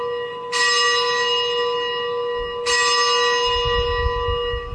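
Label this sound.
bell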